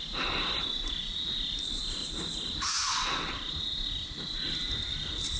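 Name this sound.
insects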